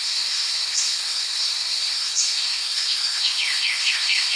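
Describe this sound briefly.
Natural outdoor ambience: a steady high insect drone runs throughout.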